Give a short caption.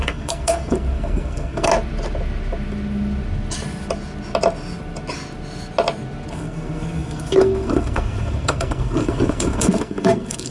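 Metal drill parts and hand tools clinking, tapping and knocking on a wooden workbench as they are handled and fitted during reassembly.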